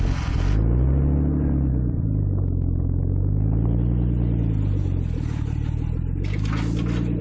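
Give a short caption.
Exhaust of a Nissan Skyline HCR32's straight-six through a Kapton aftermarket muffler, heard at the tailpipe: idling.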